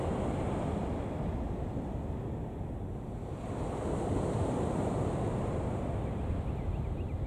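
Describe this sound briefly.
Airbus A321-211 jet airliner's twin turbofan engines at takeoff power: a loud, steady rushing roar.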